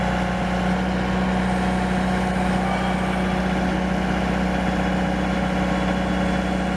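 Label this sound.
diesel engine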